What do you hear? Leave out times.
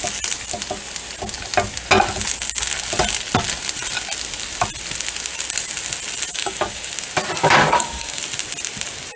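Burger patty, fries and onion rings sizzling in a nonstick frying pan with a steady high hiss.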